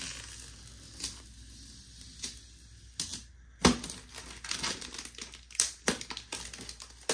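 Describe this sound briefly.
Protective plastic film being peeled off the side panel of a Prusa Core One 3D printer: a crackling, tearing sound with many sharp snaps.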